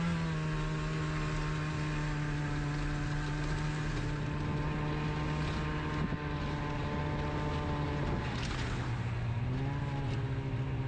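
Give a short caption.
Polaris snowmobile engine idling steadily.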